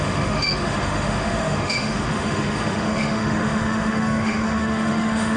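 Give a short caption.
Vacuum induction melting furnace equipment running while melting, its vacuum pumps and induction power supply giving a steady machine hum with several held tones.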